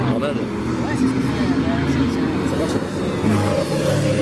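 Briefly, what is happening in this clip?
Diesel engines of racing trucks running and driving past on the circuit. The sound swells several times as trucks go by.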